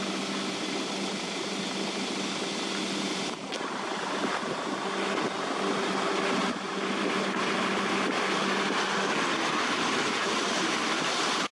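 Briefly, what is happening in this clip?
A low, steady engine hum over a steady background noise.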